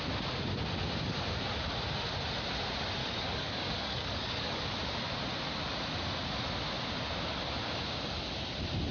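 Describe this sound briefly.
Waterfall on the river above Skógafoss, its water falling into the gorge with a steady rushing noise.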